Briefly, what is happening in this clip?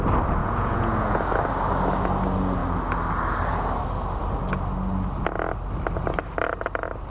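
Gusty wind buffeting the microphone through the open pickup cab, over the low steady rumble of the idling truck.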